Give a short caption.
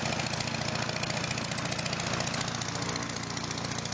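Piston engines of the replica Port Victoria PV8 Eastchurch Kitten and SE5a, First World War fighters, running steadily with an even firing beat.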